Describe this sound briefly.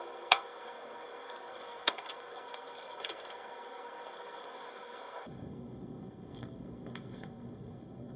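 Handling noise of billiard cloth being smoothed by hand and worked with a small roller.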